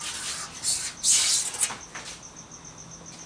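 Several short scraping strokes, the loudest about a second in, ending in a sharp click. Then a high chirp starts, repeating about six times a second like a cricket.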